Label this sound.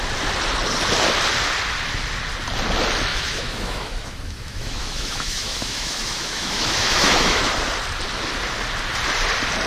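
waves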